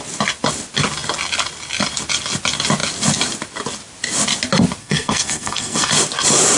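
Irregular scratching and rustling close to the microphone, from hands handling the slime-making materials, with a louder rasping stretch lasting about a second near the end.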